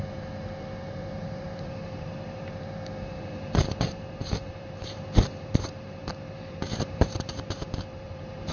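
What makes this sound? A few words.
surgical handling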